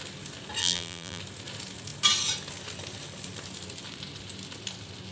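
Egg and winged-bean omelette sizzling as it fries in oil in a pan, with two short scrapes of a metal spatula against the pan, about one and two seconds in.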